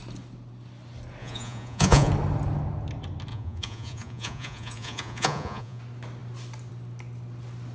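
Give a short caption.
Keys jangling and a front door being unlocked, opened and shut: a run of clicks and clunks from the lock and lever handle.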